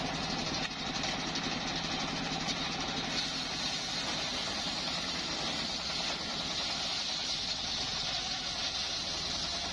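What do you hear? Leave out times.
Homemade engine-driven circular saw bench ripping teak boards: the engine runs steadily under load while the big blade cuts through the wood with a continuous high whine.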